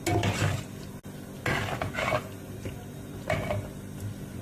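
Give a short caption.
Metal spoon stirring broccoli and vegetables in water in a stainless steel pot, scraping and clinking against the pot in irregular short bursts.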